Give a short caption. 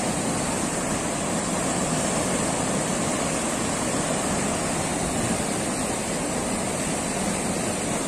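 Whitewater rapids rushing steadily through a concrete slalom canoe channel: a continuous, even wash of churning water.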